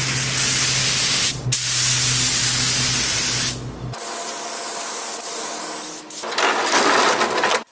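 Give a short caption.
Gravity-feed air spray gun hissing as it sprays primer, in several long bursts broken by short pauses, with a low steady hum under the longest burst.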